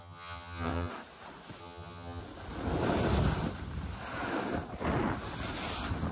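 Wind buffeting the microphone of a skier's camera during a downhill run, mixed with the hiss of skis sliding and turning on the snow. It grows louder about two and a half seconds in and then swells and eases in uneven surges.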